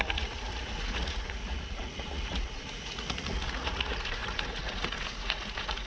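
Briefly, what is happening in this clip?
Gravel bike rolling over a dirt and gravel trail: tyres crunching and crackling over stones and grit, the bike rattling, with wind rumbling on the microphone.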